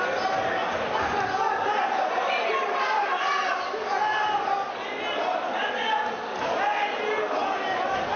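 Ringside crowd at a Muay Thai fight: many voices shouting and calling out over one another, echoing in a large hall, with a few dull thuds.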